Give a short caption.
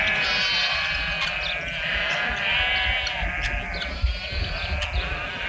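A large flock of sheep bleating, with many calls overlapping continuously.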